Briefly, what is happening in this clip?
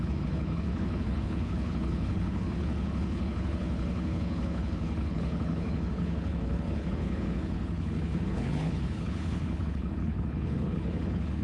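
Lifted Polaris ATV on portal gear lifts running hard at steady revs while its mud tyres spin and churn in deep mud and water.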